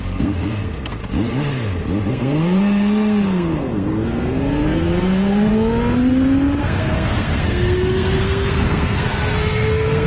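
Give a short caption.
Honda CBR600RR inline-four engine running through a Yoshimura exhaust as the bike pulls away from a stop.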